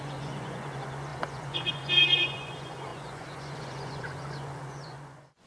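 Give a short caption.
Outdoor ambience of small birds chirping and calling.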